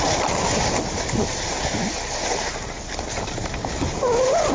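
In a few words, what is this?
skis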